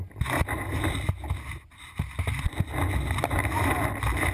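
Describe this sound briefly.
Paintball markers firing in rapid bursts of shots, with shouting voices in the pauses between bursts.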